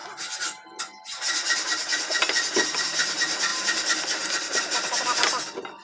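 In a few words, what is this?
wood rasping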